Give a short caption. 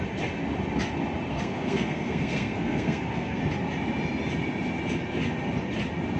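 Indian Railways express passenger coaches rolling past at the platform.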